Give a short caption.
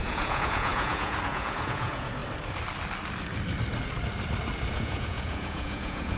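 LEGO 9V train running along its metal-railed track, heard from a camera riding on the train.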